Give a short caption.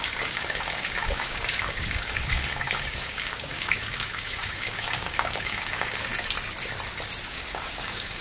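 Rain falling steadily, with a stream of runoff gushing from a roof gutter spout.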